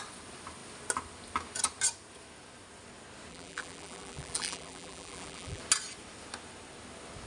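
Metal tongs clinking and scraping against a metal wok as stir-fried noodles are tossed, in irregular sharp knocks over a steady hiss.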